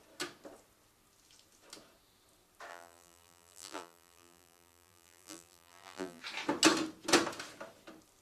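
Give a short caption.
Irregular knocks and scrapes from uncapping a wax-capped honeycomb frame with a heated electric uncapping plane on a metal uncapping stand.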